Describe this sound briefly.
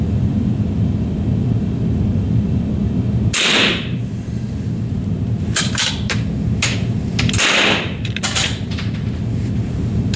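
Four rifle shots spread out.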